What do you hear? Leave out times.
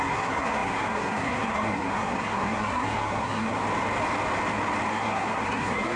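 JR West 221 series electric train running at speed, heard from behind the driver's cab: a steady rumble of wheels on rail with a constant hum.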